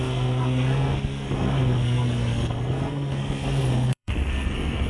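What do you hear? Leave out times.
A jet ski's engine runs steadily at cruising speed, with wind buffeting the microphone and water noise underneath.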